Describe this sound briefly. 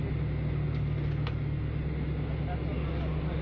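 Steady low drone of a vehicle's engine and running noise, heard from inside the moving vehicle.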